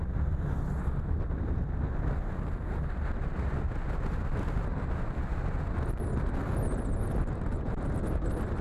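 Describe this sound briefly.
Car driving along a wet road: a steady, loud rumble of engine, tyre and wind noise.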